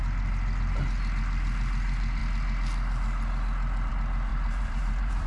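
A tractor engine idling steadily, a low, even hum that does not change.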